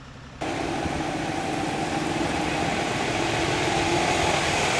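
A low engine hum, then after about half a second a sudden switch to a louder, steady heavy truck engine running with a hiss over it.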